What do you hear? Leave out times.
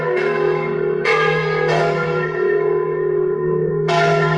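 Five swinging church bells of the Dom Tower (Agnes minor, Kruisklok, Benignus, Adrianus and Jezus Maria Johannes) ringing together in a full peal, heard up close inside the belfry.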